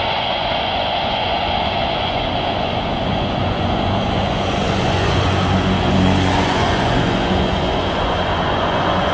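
Jet engine noise from a Boeing 787 Dreamliner on its landing rollout: a steady rush with a high whine, swelling slightly a little past halfway.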